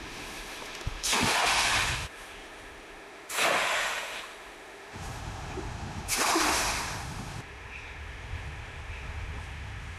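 Water splashing in three short bursts, each fading away over about a second, against a faint steady river background.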